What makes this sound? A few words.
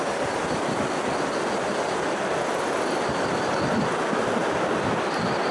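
wind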